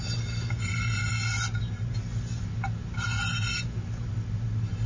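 Underglaze pencil scratching across a bisque-fired clay plate in three faint drawing strokes, each under a second, about two seconds apart, over a steady low hum.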